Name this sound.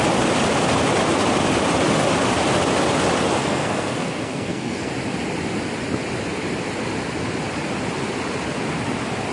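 rapids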